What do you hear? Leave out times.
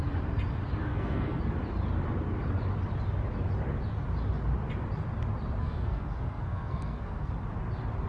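Steady outdoor background noise: a low hum under an even hiss, with faint short high chirps scattered through it.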